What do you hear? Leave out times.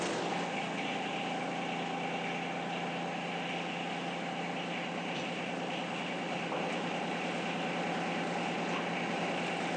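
John Deere 2305 compact tractor's three-cylinder diesel engine starting up: a few short clicks.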